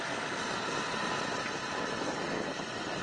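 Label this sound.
tractor engine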